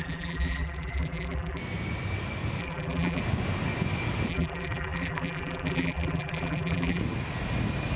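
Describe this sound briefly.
Embraer E195 jet's two GE CF34-10E turbofans spooling up to takeoff power.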